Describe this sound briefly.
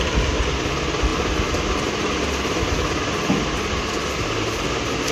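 Steady mechanical whirring of a small electric motor.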